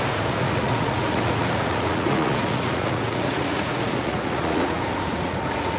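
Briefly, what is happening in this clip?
Pro-Line 25 Walkaround boat running at speed, a low steady engine drone over rushing water and wind noise on the microphone.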